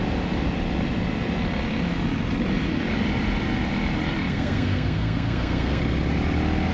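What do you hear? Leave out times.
Dual-sport motorcycle engine running under way, its pitch rising and falling as the throttle changes, over a steady rush of tyre and wind noise from riding on gravel.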